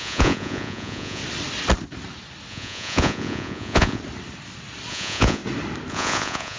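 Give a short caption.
Aerial fireworks bursting overhead.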